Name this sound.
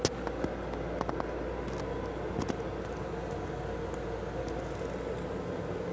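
toilet lid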